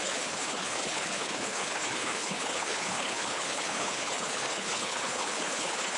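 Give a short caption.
Shallow mountain river spilling over a low stepped weir and running across flat rocks: a steady, unbroken rush of water.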